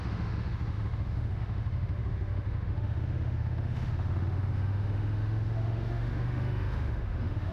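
KTM 1290 Super Duke R's V-twin engine running steadily at low road speed, heard from the rider's seat.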